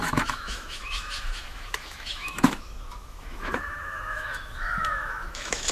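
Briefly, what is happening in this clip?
Water splashing and trickling as clothes are rinsed in a bucket and wrung out by hand.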